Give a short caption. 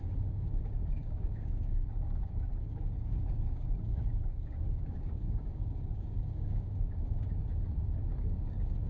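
Vehicle driving along a dirt road, heard from inside the cab: a steady low rumble of engine and tyres on the unpaved surface, with a few faint rattles.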